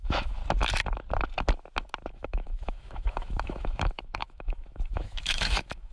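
Irregular crackling, scraping and knocking from a camera worn by a dog as it pushes through woodland undergrowth: leaves, ferns and twigs brush the camera while its mount jostles. Under it runs a low rumble, with louder bursts of rustling about half a second in and again near the end.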